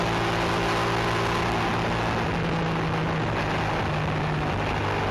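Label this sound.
motorcycle engine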